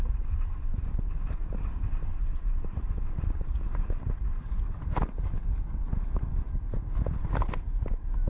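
Heavy wind rumble on the microphone of a camera riding a towed inflatable tube, with irregular knocks and splashes as the tube bounces over the water; two louder hits about five and seven seconds in.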